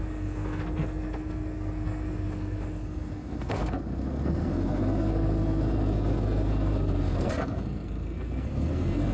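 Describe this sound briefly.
JCB 3CX backhoe loader's diesel engine running with a steady hum.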